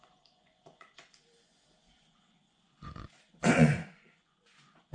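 A few faint clicks of a wooden spoon in a steel mixing bowl. Then, about three and a half seconds in, a man's short grunting throat-clearing sound, followed near the end by another loud burst with a low thud.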